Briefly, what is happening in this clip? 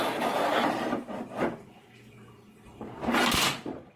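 Handling sounds of a wooden ruler on a wooden easel top.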